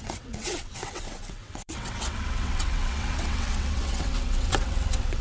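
A cardboard box being handled, with light scraping and tapping. After a brief break about one and a half seconds in, a steady low rumble takes over, with a few faint taps as a tape-wrapped box is handled.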